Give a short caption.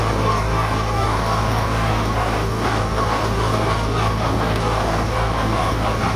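1960 International Harvester Cub Lo-Boy's four-cylinder flathead engine running steadily as the tractor drives along in high gear.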